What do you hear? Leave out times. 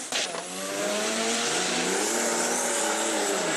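Three-rotor 20B rotary engine in a 1993 Mazda RX-7 at full throttle on a drag-strip launch. Its pitch climbs through each gear and drops back at every shift.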